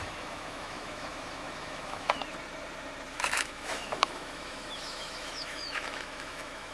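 Outdoor bush ambience: a steady background hiss with a few sharp clicks around the middle, then several short, high, falling bird chirps.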